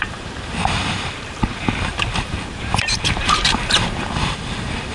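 Irregular knocks and clicks of paddles and gear bumping against an inflatable raft, loudest about three seconds in, over a low steady rush of river water.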